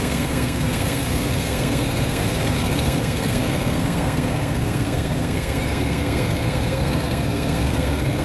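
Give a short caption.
Mi-8 helicopter's twin turbine engines and main rotor running steadily, a heavy low hum under a thin high turbine whine, heard from on board.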